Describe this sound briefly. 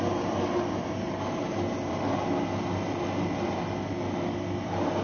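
A steady mechanical hum with a low drone and a faint thin high tone, unchanging throughout.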